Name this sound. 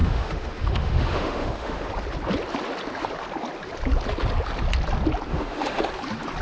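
wind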